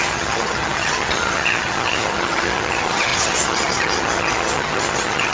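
A cat chewing dry kibble: a run of quick, crisp crunches several times a second, thickest in the second half.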